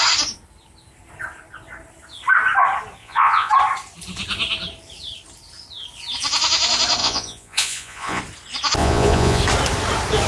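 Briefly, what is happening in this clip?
Goats bleating, several wavering calls in short bouts.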